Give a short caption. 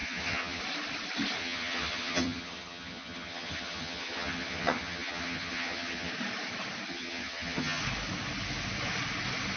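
Chicken and bell pepper strips frying with a steady sizzle while a metal spoon stirs them, clicking against the pan a few times.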